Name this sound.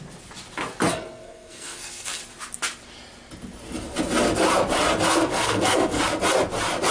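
hand saw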